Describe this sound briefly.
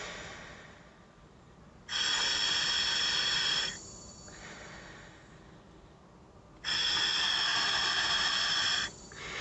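Breathing through a scuba demand regulator on a DIY hookah rig fed by an oil-less air compressor.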